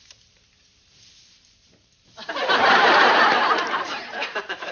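Studio audience laughing. The laugh breaks out suddenly about halfway through, after a near-silent pause, and tapers off near the end.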